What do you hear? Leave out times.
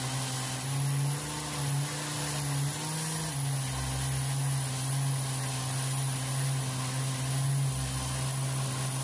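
Countertop blender running at speed, its motor giving a loud, steady hum that dips and rises slightly in pitch as it churns a thick liquid ice-cream mixture.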